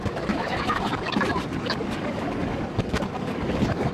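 Kitchen handling noises: scattered sharp clicks and knocks, a few of them louder, over a steady rustling background noise.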